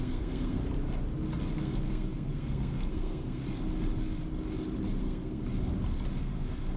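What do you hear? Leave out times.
Steady low rumble of a bicycle ride along city streets, with a few light clicks and rattles.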